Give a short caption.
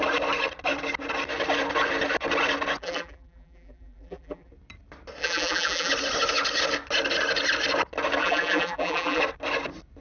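Handheld rotary tool grinding and sanding the edge of an opening in a composite model-aircraft fuselage, enlarging it until a carbon mount plate fits.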